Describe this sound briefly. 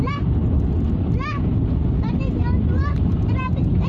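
Steady road and engine noise inside a moving car.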